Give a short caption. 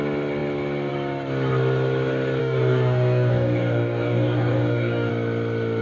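Small motorboat engine running steadily under way.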